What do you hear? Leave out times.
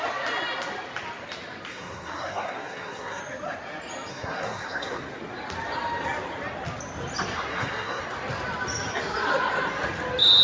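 Gym crowd and court sounds during a volleyball match.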